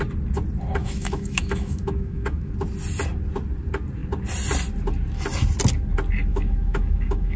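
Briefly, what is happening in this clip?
A man chewing and smacking his lips while eating braised chicken with his hands, with many small wet clicks.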